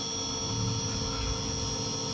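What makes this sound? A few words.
CNC mill spindle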